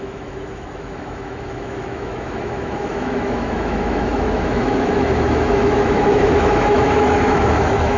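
Class 66 diesel locomotive, with its EMD two-stroke V12 engine, approaching and drawing alongside while hauling a steam locomotive and coaches: a steady engine drone over wheel and rail noise, growing louder throughout as the train nears and passes.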